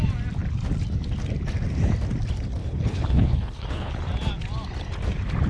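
Wind buffeting the microphone in an uneven low rumble, with faint voices under it.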